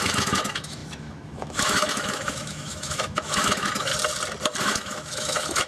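Briggs & Stratton 60102 2 hp single-cylinder engine being pull-started with the choke off: the recoil starter cord rasps out about four times, a second or so apart, as the engine turns over and nearly catches but does not keep running. The owner traces the hard starting to an intake leak at the carburettor gasket.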